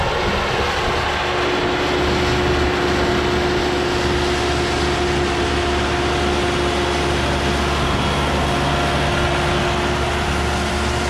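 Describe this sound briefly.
Başak 2075 Plus tractor running steadily under load while powering an Elibol small square baler picking up straw: a continuous engine drone mixed with the baler's working noise.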